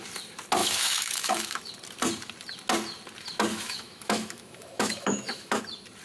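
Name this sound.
adze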